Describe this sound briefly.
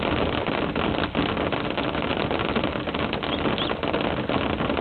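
Muscovy ducklings shuffling and pecking about in wood-shaving bedding: a steady, dense crackle of small rustles and clicks over an even hiss.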